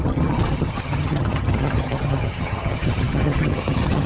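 Mountain bike riding over a rough dirt trail: wind buffeting the microphone, tyres rolling over dry leaves and rocks, and frequent short clicks and rattles from the bike. It grows a little louder over the last two seconds.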